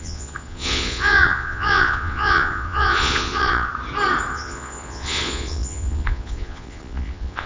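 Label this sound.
crow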